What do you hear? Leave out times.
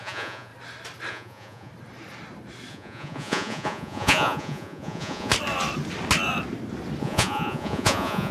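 Physical scuffle in a workshop.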